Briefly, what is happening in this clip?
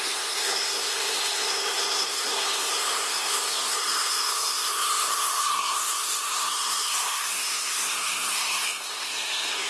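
Corded circular saw cutting across a spruce log, its motor whine sagging as the blade bites into the wood.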